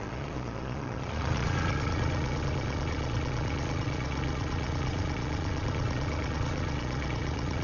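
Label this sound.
tractor engine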